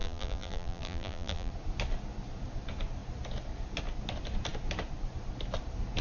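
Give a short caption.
Typing on a computer keyboard: irregular, quick key clicks over a steady low hum.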